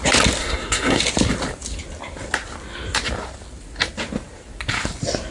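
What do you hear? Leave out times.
Footsteps crunching in snow, faint and uneven.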